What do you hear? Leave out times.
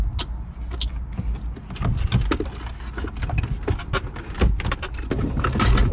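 Plastic dashboard trim and wiring connectors clicking and knocking as the center-console trim panel is handled and pressed back into place.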